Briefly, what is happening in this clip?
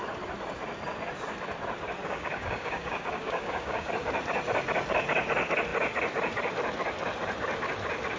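Large-scale model train, a Denver & Rio Grande steam locomotive pulling freight cars, rolling past on garden-railway track.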